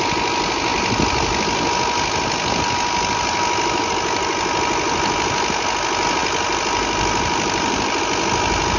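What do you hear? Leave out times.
New Holland tractor's diesel engine running steadily as it drives a tubewell pump through its PTO shaft, with the 14-inch delivery pipe gushing water into the channel. A steady high whine sits over the engine.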